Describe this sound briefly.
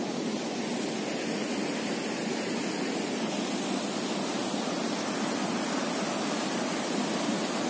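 Steady rushing of water from a river waterfall tumbling over rock, an even hiss with no breaks.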